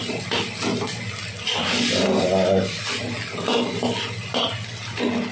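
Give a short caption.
Metal spatula scraping and knocking against a wok as fried rice is stir-fried, in irregular strokes throughout, over a steady low hum.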